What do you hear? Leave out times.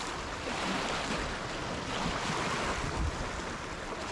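Waves washing on the shore, mixed with wind rumbling on the microphone.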